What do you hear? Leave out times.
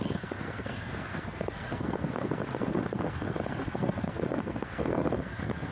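Freight train cars (tank cars, covered hoppers and boxcars) rolling past at speed: a steady rumble of steel wheels on rail with dense clattering, mixed with wind noise.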